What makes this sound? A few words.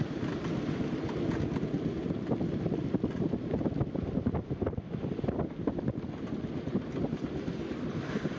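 wind and waves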